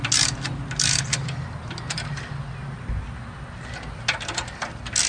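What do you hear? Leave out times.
Socket wrench ratchet clicking, with small metal tool clinks, as nuts are run down on an engine's rocker shaft.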